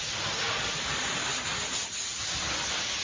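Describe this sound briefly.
Firefighter's hose nozzle spraying water into a smoke-filled burning room: a steady hiss.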